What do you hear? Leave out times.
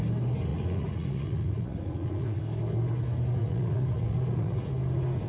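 Pickup truck engines running in a demolition derby, a steady low rumble with no sharp crashes.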